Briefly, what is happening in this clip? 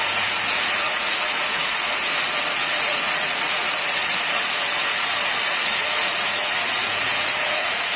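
Handheld electric angle grinder running steadily under load, grinding and finishing the edge of a granite strip: a continuous grinding hiss with a steady whine, without pause.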